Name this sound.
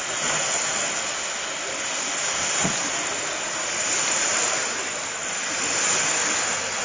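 smoke canister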